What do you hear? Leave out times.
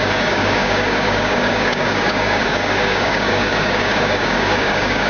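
Steady roar of a gas-and-air forge burner running, an even rushing noise with a low hum that does not change.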